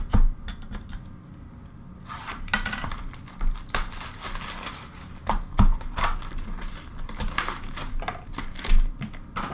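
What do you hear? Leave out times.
A sealed 2022-23 Upper Deck O-Pee-Chee Platinum hockey box being torn open by hand, with continuous wrapper crinkling and cardboard tearing.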